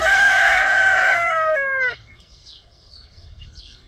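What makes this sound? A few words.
rooster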